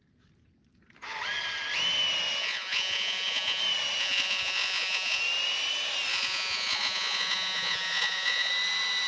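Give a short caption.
Cordless drill boring into a wooden boat's hull with a long bit.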